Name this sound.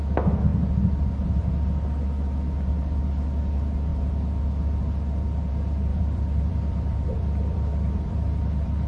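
rumble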